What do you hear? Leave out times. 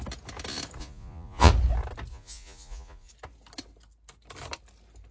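Keys jangling among a series of sharp clicks and knocks.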